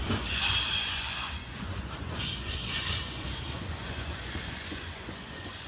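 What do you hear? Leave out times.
Nickel Plate 765, a 2-8-4 Berkshire steam locomotive, passes close by pulling its train.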